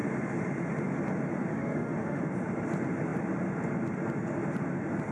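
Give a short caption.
Steady cabin noise of a Boeing 777-300ER in flight: an even rush of its GE90 engines and the airflow, heard from inside the cabin.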